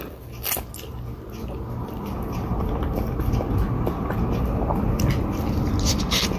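Biting ripe mango cubes off a scored 'hedgehog' mango half and chewing the soft flesh. There are short sharp mouth sounds about a second in and again near the end.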